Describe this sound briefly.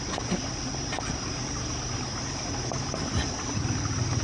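Cleaver knocking on a wooden chopping board as vegetables are sliced.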